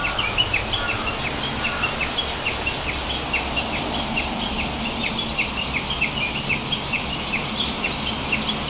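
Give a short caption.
Birds chirping.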